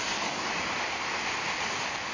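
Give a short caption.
Tokaido Shinkansen bullet trains passing at speed: a loud, steady rushing of wheels and air.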